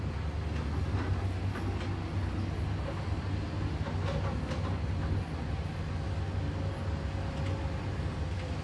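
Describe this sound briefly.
Diesel engines of several Kobelco, Cat and Zoomlion hydraulic crawler excavators running steadily under load as they dig, a deep continuous drone, with a few faint knocks scattered through it.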